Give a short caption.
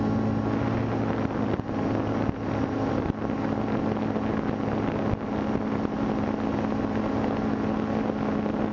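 DJI Phantom 2 quadcopter's electric motors and propellers giving a steady multi-toned whine, heard from the camera on board.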